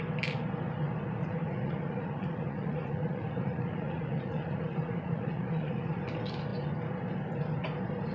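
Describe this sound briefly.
A metal zipper and pins being handled against fabric.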